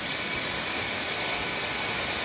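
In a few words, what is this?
machinery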